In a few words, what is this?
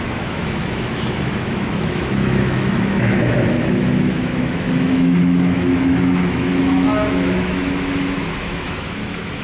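machine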